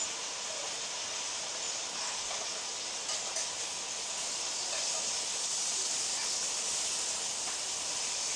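Pen writing on a notebook page: a soft, steady scratching with a few faint taps.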